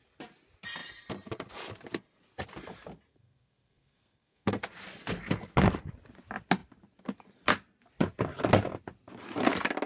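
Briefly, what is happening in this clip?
Rummaging through a plastic storage tote full of boxes and gear, with items shifted, knocked and clattering in irregular bursts separated by abrupt silent gaps.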